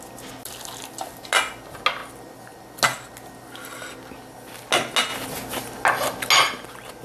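A metal whisk clinking against a stainless steel mixing bowl while a chunky salsa is stirred: a handful of sharp, separate clinks, the loudest near the end.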